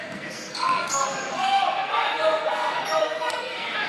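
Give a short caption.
A basketball bouncing on a hardwood gym floor as the players dribble and pass, with voices echoing through the large gym.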